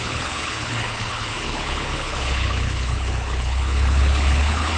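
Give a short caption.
Street traffic: motor vehicle engines running and idling.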